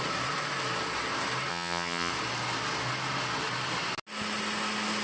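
Countertop electric blender running at full speed, puréeing a jug of momo achar (chutney) into a liquid sauce: a loud, steady motor whir. It breaks off for an instant about four seconds in and then carries on with a steadier, lower hum.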